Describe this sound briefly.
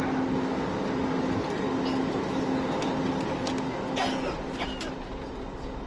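Cabin noise of a Boeing 737 MAX taxiing, its CFM LEAP-1B engines running at taxi power with a steady hum.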